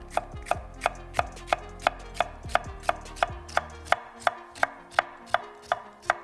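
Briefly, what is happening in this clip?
Masutani VG-1 nakiri chopping a red bell pepper into strips on an end-grain wooden cutting board.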